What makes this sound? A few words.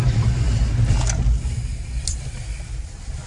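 car engine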